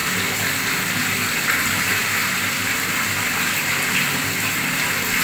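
Water from a tap gushing steadily into a pool of water, splashing and bubbling with an even rushing sound.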